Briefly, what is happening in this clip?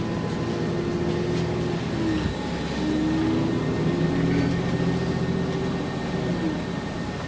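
Inside a moving city bus.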